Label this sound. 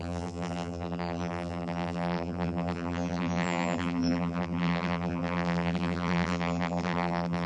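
vehicle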